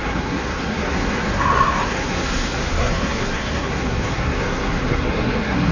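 Steady city traffic noise: cars passing on a rain-wet street.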